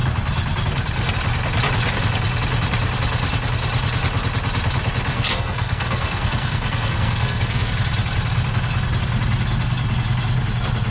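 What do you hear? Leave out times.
The Lister SR1 single-cylinder diesel engine of a 1979 Smalley 5 mini excavator running steadily while the arm and bucket dig.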